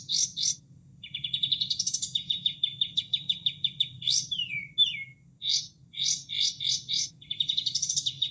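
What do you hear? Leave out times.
Kapas tembak bird singing: long, fast rattling trills alternating with quick runs of separate sharp, clipped notes, repeated over and over.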